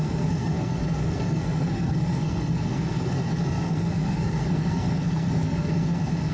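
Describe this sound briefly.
Home-built oil-fired foundry furnace running on jet A fuel, the burner and its blower giving a steady roar while the fuel mixture is being tuned.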